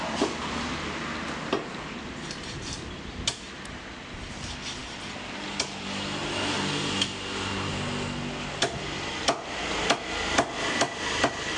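Large knife chopping through fish onto a thick wooden block: single sharp chops every second or two, then a quick run of about seven chops near the end.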